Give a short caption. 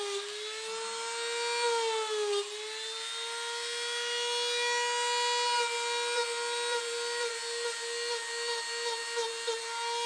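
A handheld Dremel rotary tool runs at a steady high whine as it cuts lines and stitch marks into foam. Its pitch dips briefly when the bit bears on the foam and pulses in short runs as the stitches are cut.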